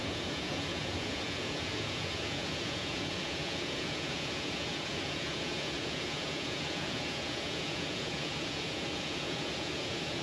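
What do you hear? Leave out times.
Shelled corn dumping from a hopper-bottom grain trailer through a steel pit grate.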